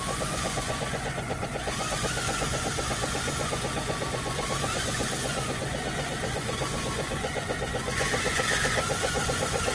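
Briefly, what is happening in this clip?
Brass Hero's steam engine (aeolipile) spinning on steam from its pipe-end jets: a steady hiss of escaping steam over a fast, even whirr.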